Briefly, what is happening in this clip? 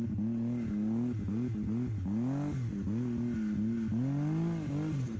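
Arctic Cat mountain snowmobile engine revving up and down without a break as the sled ploughs through deep powder.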